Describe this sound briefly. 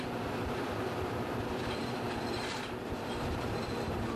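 1993 Orion V transit bus's Detroit Diesel 6V92 two-stroke diesel engine running under way, heard from on board.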